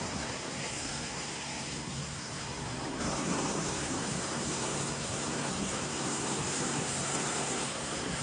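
Twin jet engines of F/A-18 Hornets running on a carrier flight deck: a steady noise with a high whine. About three seconds in it jumps louder, and a high whine rises slowly for a few seconds.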